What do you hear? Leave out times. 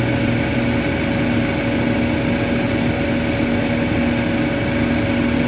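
A machine running with a steady hum made of several held tones, low and high.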